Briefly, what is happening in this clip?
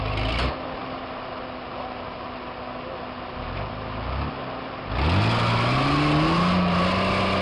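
Nissan Patrol Y60's 4.2-litre diesel engine pulling at low revs with small rises and falls in pitch as it crawls up a steep slope.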